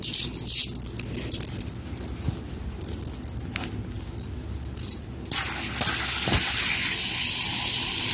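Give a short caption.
Fidget spinner being flicked and handled: a scatter of sharp, irregular clicks and clacks.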